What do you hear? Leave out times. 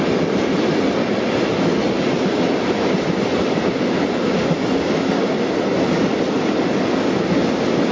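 Freight train of tank wagons rolling past close by: a steady rumble of steel wheels on rail that does not let up.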